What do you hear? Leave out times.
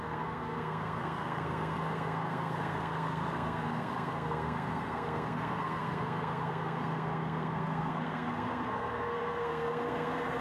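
Cat 374F excavator's diesel engine running steadily as the machine digs and swings.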